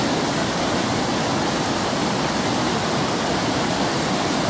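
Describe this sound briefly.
Swollen, fast-flowing floodwater rushing steadily, a continuous even noise.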